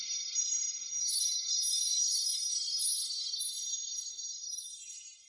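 Intro sting of shimmering, bell-like chime tones ringing high and sustained, with a scatter of quick bright pings over them, slowly fading away near the end.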